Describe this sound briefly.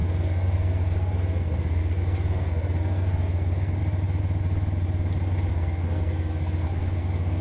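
Polaris Ranger XP 900 side-by-side's twin-cylinder engine running at a steady speed, a loud, even low drone that does not rev up or down.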